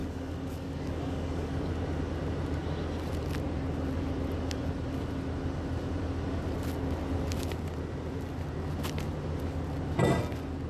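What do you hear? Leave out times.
A large engine running steadily at an even pitch.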